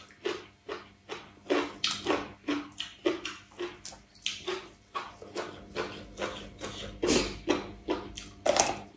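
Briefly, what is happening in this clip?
A person chewing food close to the microphone.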